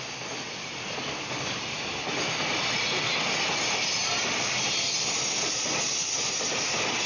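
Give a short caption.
A freight train hauled by a JR Freight EF66 electric locomotive, with a long string of container wagons, passes close by.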